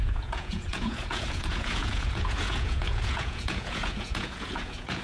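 AK20 manual well pump worked by hand: repeated knocks and clicks from the handle and pump with each stroke, over the hiss of water pouring from the spout into a plastic gallon jug.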